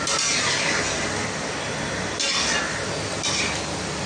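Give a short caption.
Gulab jamun dough balls frying in hot oil in a steel kadhai: a steady sizzle, broken by five or six sharp clinks of a steel spatula against the pan as the balls are stirred.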